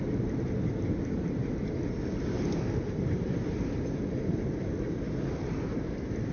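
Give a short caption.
Steady low rumble of a car driving at road speed, mostly tyre and road noise with engine hum, heard from inside the cabin.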